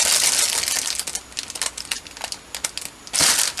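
Clear plastic bag around a plastic model-kit sprue crinkling as it is handled. The crinkling is dense for the first second or so, thins to scattered crackles, then comes in a short loud burst near the end.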